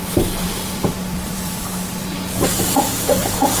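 Electric potter's wheel running with a steady low hum, with a few faint clicks early on and a soft hiss in the second half as a trimming tool scrapes wet clay at the base of a spinning bowl.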